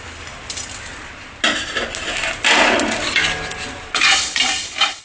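Clinks and knocks on a stainless steel kadai as mustard seeds go into the dry pan: quiet for the first second and a half, then a few sharp clatters, the loudest near the middle, some with a short metallic ring.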